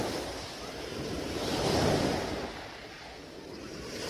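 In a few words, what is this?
ocean waves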